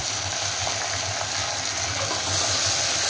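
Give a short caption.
Chopped radish and bottle gourd sizzling in hot mustard oil in an aluminium pressure cooker, stirred with a wooden spatula that knocks against the pot a few times.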